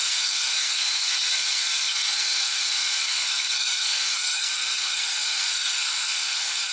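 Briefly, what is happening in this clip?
Steam locomotive letting off steam: a steady, loud, high hiss of escaping steam with no rhythm.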